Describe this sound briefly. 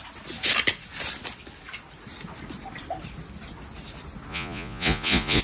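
Dry twigs and bark being snapped and torn while kindling is readied for a campfire.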